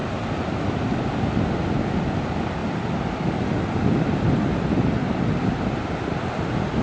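Sea surf breaking and washing up the beach: a steady rushing wash that swells a little about three and a half seconds in.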